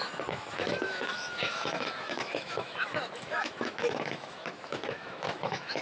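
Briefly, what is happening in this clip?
Aerial fireworks bursting overhead: a rapid, irregular string of bangs and crackles, with voices of onlookers in between.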